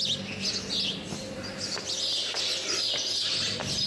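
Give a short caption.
Small birds chirping over and over, many short high chirps overlapping, with faint clicks of footsteps on stone steps.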